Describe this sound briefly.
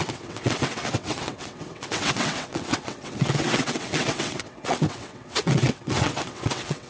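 Plastic bags crinkling and rustling in irregular bursts of sharp crackles as bagged food is handled and packed into a chest freezer.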